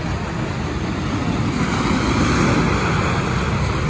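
Ocean surf washing up a sandy beach, a steady rush that swells about halfway through, with wind buffeting the microphone.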